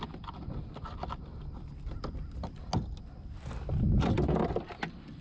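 Handling noises in a plastic kayak: scattered light clicks and knocks, a sharp click a little past two and a half seconds in, then a louder burst of knocking and rubbing about four seconds in.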